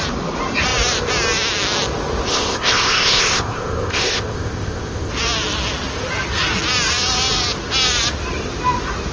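Bumblebee buzzing in short, repeated bursts with a wavering pitch as it struggles in a spider's grip.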